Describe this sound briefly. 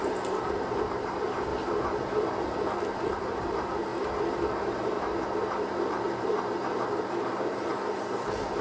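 Milling machine spindle running while an end mill plunges into a 4140 steel back plate, cutting counterbores for bolt heads to a depth set on the quill. A steady hum and whine, with cutting noise throughout.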